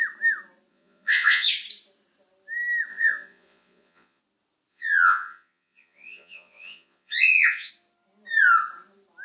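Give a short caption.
A drongo (srigunting) calling in a long string of varied calls with short gaps: short whistled notes that slide downward, quick rising sweeps, and bursts of harsh, scratchy chatter.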